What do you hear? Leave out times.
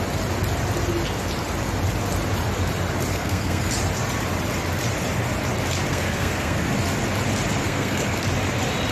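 Steady rain falling on a paved courtyard, an even hiss with scattered drips and splashes, growing slightly heavier.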